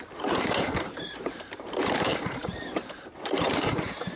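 Recoil starter of a 414 petrol rotary lawn mower pulled three times, about a second and a half apart. Each pull is a short whirring rattle as the overhead-valve engine turns over without catching.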